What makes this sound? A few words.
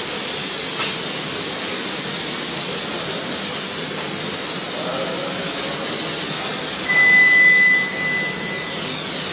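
foam sprayer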